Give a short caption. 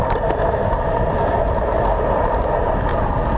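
Steady, muffled rush of wind and tyre-on-road noise picked up by a handlebar-mounted action camera on a fast road-bike descent, with a few small clicks from bumps in the road.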